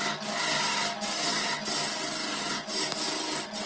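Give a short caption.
Wood lathe running with a turning chisel cutting into a spinning wooden vase blank: a steady motor hum under the scraping hiss of the cut.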